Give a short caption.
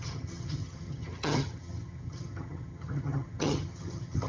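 Cardboard box being opened and unpacked by hand: flaps and packing rustling, with about five sharp knocks and scrapes spread through, over a steady low hum.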